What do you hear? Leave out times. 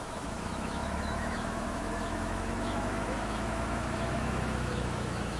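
Outdoor ambience fading in: small birds chirping again and again in short, separate calls over a low, steady rumble.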